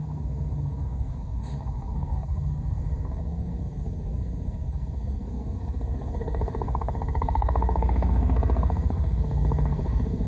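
Motors and propellers of a 3.5-inch FPV freestyle quadcopter buzzing in flight over a low rumble, swelling louder about six and a half seconds in.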